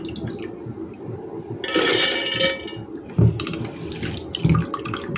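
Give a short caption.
Wet soaked rice and lentils being added in batches to a steel mixer-grinder jar: a few louder wet clatters against the steel, with smaller knocks and drips between, over a faint steady hum.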